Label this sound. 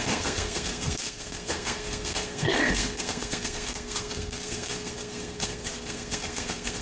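cat paws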